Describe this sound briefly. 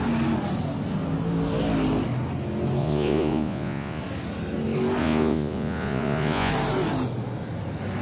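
Brisca F1 stock cars' V8 engines racing round an oval.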